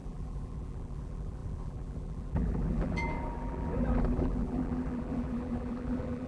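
Truck engine idling, heard inside the cab, then getting louder about two and a half seconds in as the truck pulls away under light throttle.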